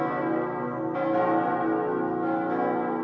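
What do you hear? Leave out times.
Full peal of the Marienkirche's swinging bronze church bells, tuned B, C♯, D♯ and F♯ with a small high F bell. Their strokes overlap into a continuous, irregular mesh of ringing tones.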